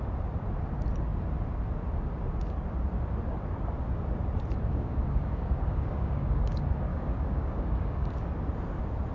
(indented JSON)
{
  "title": "Lithuania, Vilnius, at the Gediminas castle",
  "date": "2012-11-06 14:30:00",
  "description": "cityscape and autumnal rain drops",
  "latitude": "54.69",
  "longitude": "25.29",
  "altitude": "123",
  "timezone": "Europe/Vilnius"
}